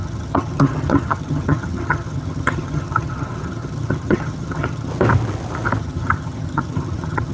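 Metal spoon clicking and scraping in a clear plastic container during eating, with small mouth sounds: soft, irregular taps, two or three a second.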